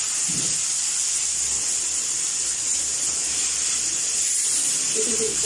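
Onions, garlic, ginger and chopped tomato sizzling steadily in a frying pan over a high gas flame while being stirred.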